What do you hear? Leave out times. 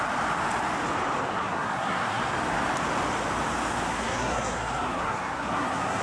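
Convoy of police cars and vans driving past, a steady rush of engine and tyre noise with no siren clearly sounding.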